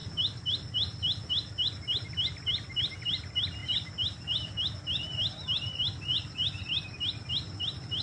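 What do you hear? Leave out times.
Small bird chirping.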